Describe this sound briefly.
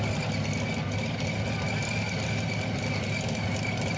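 Modified pulling tractor's engine running steadily without revving, with a steady high whine over it.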